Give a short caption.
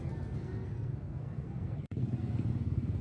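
Small motorcycle engine running steadily at low speed, with faint voices in the background.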